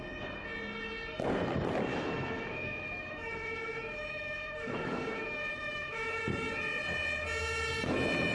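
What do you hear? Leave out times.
New Year's Eve firecrackers and fireworks banging sharply at scattered moments.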